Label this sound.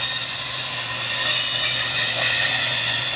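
freight train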